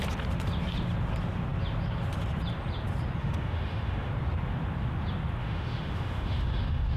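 Outdoor ambience: a steady low rumble with faint, scattered bird chirps, and a single click just after the start. The rumble grows louder near the end.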